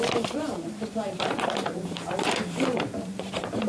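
Paper instruction leaflet and toy packaging rustling and crinkling as it is handled right at the microphone, a run of small irregular crackles.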